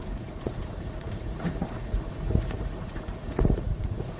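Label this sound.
knocks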